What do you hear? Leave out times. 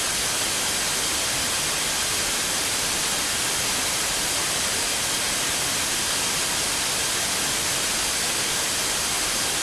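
Loud, steady static hiss, brighter toward the treble, with a few faint steady high tones running through it. Nothing starts, stops or changes.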